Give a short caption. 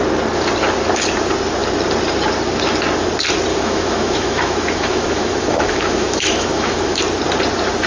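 A person quietly chewing a mouthful of noodles, with scattered small mouth clicks and smacks.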